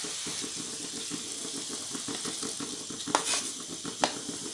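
Thick, sticky sugar syrup bubbling steadily in a nonstick kadai, a soft crackle under a faint hiss. Two sharp clicks come near the end as cashew powder is tipped in from a plate.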